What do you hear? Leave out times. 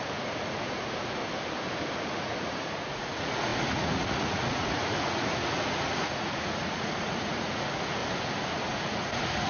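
Steady rushing of white water from Niagara Falls and the rapids of the Niagara River, with wind buffeting the microphone.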